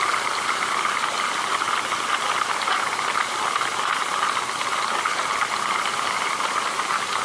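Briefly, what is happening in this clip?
Water lapping and fizzing around the pier: a steady, soft bubbling hiss flecked with small crackles.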